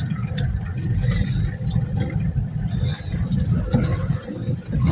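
Low road and engine rumble of a moving car heard from inside the cabin, with a few light clicks and two brief hisses.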